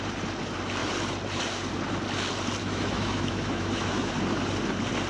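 Motorboat under way: a steady engine hum under rushing water and wind buffeting the microphone.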